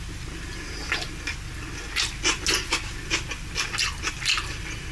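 A person chewing a mouthful of sandwich topped with mushroom salad: faint, irregular soft crunches and mouth clicks.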